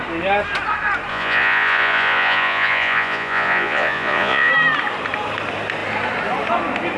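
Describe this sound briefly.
Several voices shouting and calling at once across a rugby league field during open play, with scattered sharp clicks.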